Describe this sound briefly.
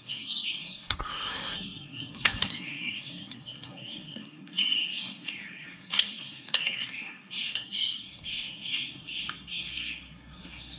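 Small birds chirping busily and continuously, with scattered light clinks of cutlery on dishes and a faint steady hum underneath.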